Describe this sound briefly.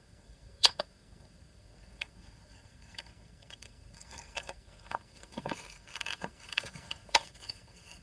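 Scattered light clicks and taps with soft scrabbling in between: a hamster climbing a small hurdle of thin metal rods and cardboard tubes, and the hurdle being handled.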